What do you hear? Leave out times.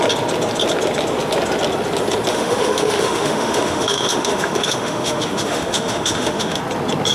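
A 16 mm scale live steam garden-railway train running past, a steady hiss with irregular clicks and rattles of small wheels and wagons on the track.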